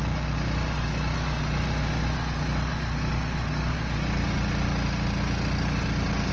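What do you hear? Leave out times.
Gas-powered bed edger's small engine running steadily under load as its blade cuts a trench through turf and soil.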